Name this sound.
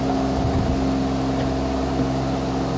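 laptop fan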